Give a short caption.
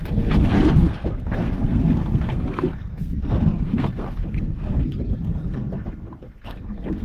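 Wind buffeting the microphone on a small boat at sea, a low uneven rumble that swells in gusts.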